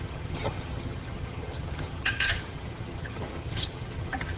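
A few short, sharp clicks and light taps as hands handle and turn a small old REO lawn mower engine during disassembly. The loudest are two quick clicks about two seconds in, over a low steady hum.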